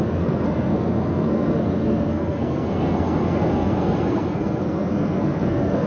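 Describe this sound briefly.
Steady in-flight cabin noise of a Boeing 737-700 heard from a window seat over the wing: an even, low rush of airflow and CFM56-7B engine noise.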